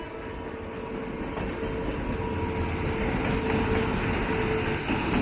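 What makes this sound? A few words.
train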